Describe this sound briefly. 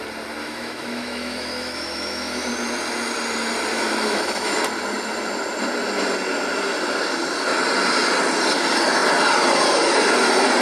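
Turbocharged International super stock pulling tractor's engine under full load, making a pull down the track.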